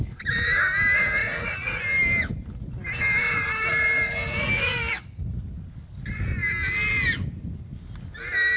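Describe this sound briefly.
Warthog screaming in a leopard's grip.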